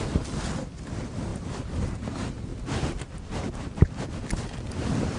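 Handling noise of a silver bream being unhooked by hand: rustling with scattered small clicks, and one sharper click just after three and a half seconds in.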